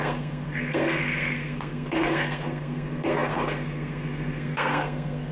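Metal spoon stirring thick milk in a non-stick kadai, clinking and scraping against the pan about once a second.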